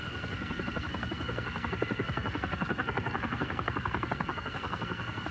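Helicopter rotor chopping in a rapid, even pulse of several beats a second, loudest in the middle, over a steady high whine.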